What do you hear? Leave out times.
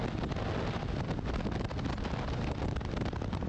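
Honda CRF450RL's single-cylinder four-stroke engine running hard at speed, buried in heavy wind noise on the microphone.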